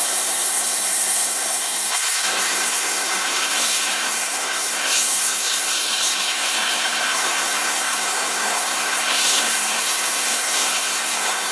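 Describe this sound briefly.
Sandblasting in a blast cabinet: a steady hiss of compressed air and abrasive grit from the blast gun, striking the toy truck's sheet-metal cab and stripping its old paint and rust.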